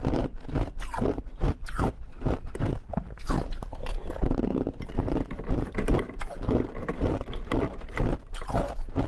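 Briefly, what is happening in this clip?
Hard ice cubes being bitten and chewed into a close clip-on microphone: a fast, continuous run of loud crunches and cracks, with a few short pauses.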